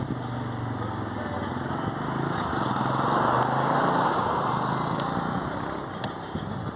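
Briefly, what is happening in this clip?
A vehicle's engine runs steadily while driving.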